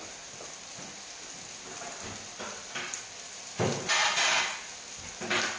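Strips of frappe dough frying in oil in a pan, a steady faint sizzle. About three and a half seconds in and again near the end come a few loud knocks and clatters, a plate being fetched and handled.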